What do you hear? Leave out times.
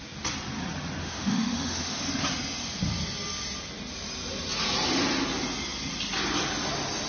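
Foundry shop-floor machinery running steadily.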